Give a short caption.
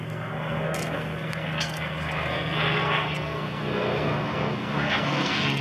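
WWII propeller fighters, a P-51D Mustang with its V-12 and a P-47D Thunderbolt with its radial engine, droning steadily as they fly past, the engine pitch shifting as they go by.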